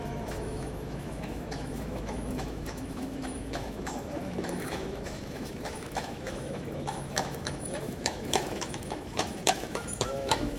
Brugge, België - Horses in the city
Wijngaardplein. Bruges can be visited by horse-drawn carriage. Horses walk tourists for a plump price. The city of Bruges is totally inseparable from the sound of hooves on the cobblestones. Streets in the city center are flooded with these journeys, a real horses ballet, immediately near the Beguinage.